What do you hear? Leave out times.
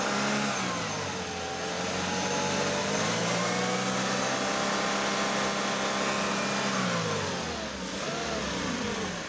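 Toyota Hiace 2.7-litre four-cylinder petrol engine running, revved up and held at a steady raised speed for long stretches.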